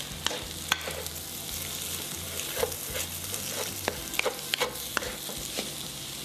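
Fried rice with shrimp and egg sizzling in hot oil in a pan while it is stir-fried, the utensil scraping and knocking against the pan many times at an irregular pace over a steady hiss.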